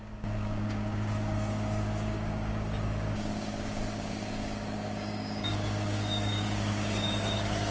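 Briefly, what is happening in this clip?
Heavy diesel engines of a wheel loader and an Astec BF 400 side paver running steadily at low speed, a deep hum that shifts abruptly in pitch and loudness a few times.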